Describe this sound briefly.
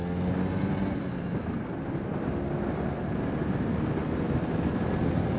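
Vespa P200E's 200 cc two-stroke single-cylinder engine accelerating.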